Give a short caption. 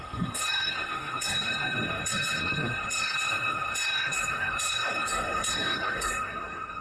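Level crossing's two electric bells striking repeatedly and slightly out of step with each other, while the barriers rise after a train has passed.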